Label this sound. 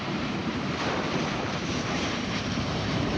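jet airliner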